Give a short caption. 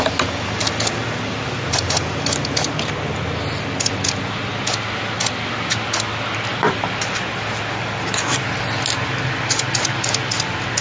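Aerosol spray paint can fired in many quick, short bursts, each a brief hiss, coming in irregular clusters.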